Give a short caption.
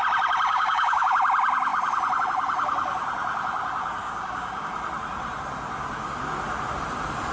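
Emergency vehicle sirens.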